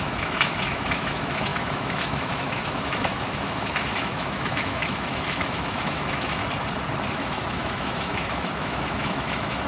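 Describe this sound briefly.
Steady rain falling in a thunderstorm.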